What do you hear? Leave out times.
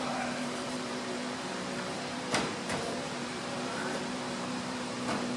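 Irregular knocks and clunks as a Fluidyne aluminum racing radiator is handled and worked into place in a Dodge Viper's radiator bay and shroud, over a steady electric hum.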